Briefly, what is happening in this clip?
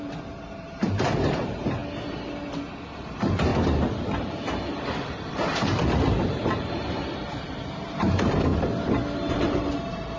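Glazed-tile roof sheet roll forming machine running.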